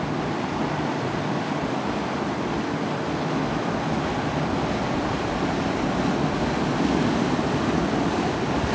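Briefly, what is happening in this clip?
Steady, loud rush of wind buffeting the microphone and sea wash on board a ferry under way.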